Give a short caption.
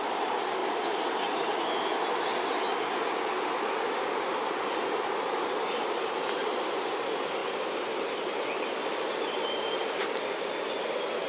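Steady, shrill chorus of insects in forest, a continuous high-pitched rapid trill that never pauses, over a soft, even background hiss.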